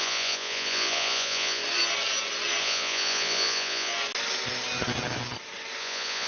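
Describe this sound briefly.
Electric angle grinder with a sanding disc running against the machete, sanding the wooden handle and grinding the steel blade: a steady high motor whine over continuous abrasive rasping.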